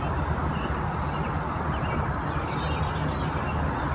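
Outdoor ambience: a steady low rushing background noise with scattered short, high bird chirps.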